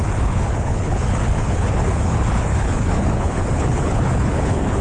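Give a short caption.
Car driving at speed: a loud, steady rush of road and wind noise.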